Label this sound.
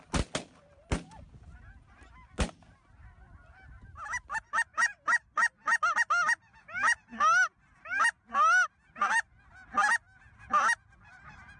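geese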